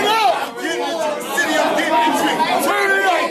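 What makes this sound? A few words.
crowd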